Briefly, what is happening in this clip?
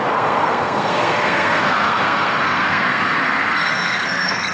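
Image stabilizer noise from a Canon EF-S 18-135mm STM lens picked up by the camera's built-in microphone.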